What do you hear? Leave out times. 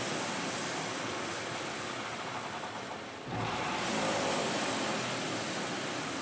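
Eurobend straight-and-cut machine running with a loud, continuous mechanical rush.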